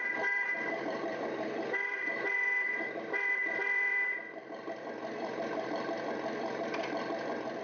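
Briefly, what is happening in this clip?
Tamiya Toyota Tundra High Lift RC truck's sound unit playing a loud simulated truck engine running steadily.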